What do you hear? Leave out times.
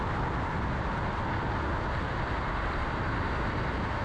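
Steady wind noise over an action camera's microphone on a Dualtron Thunder electric scooter riding at speed, with a faint steady high whine.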